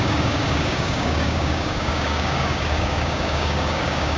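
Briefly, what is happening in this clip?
Diesel engines of heavy MAN tractor units hauling oversize loads, a steady low engine rumble as the convoy approaches, with general road noise.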